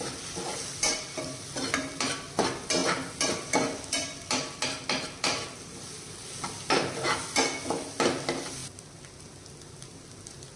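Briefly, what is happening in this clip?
Eggs frying with onions and curry leaves in a nonstick pan, sizzling, while a steel spatula stirs and scrambles them in quick repeated scrapes and knocks against the pan.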